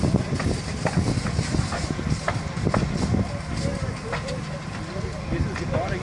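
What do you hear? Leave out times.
A building fire burning through its roof, with frequent short, sharp crackles and pops over a steady low rumble. Indistinct voices of onlookers are mixed in.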